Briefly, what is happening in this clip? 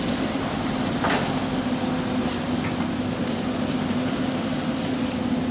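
Sany hydraulic excavator's diesel engine running steadily under working load as it swings and digs sand, with a few sharp knocks.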